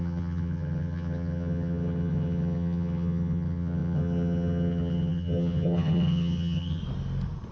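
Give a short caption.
Sport motorcycle engine running at highway speed under heavy wind rush.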